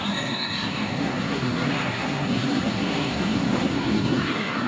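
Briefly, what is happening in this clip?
Twin Williams FJ44 turbofans of a Cessna CitationJet CJ2+ spooling up for takeoff.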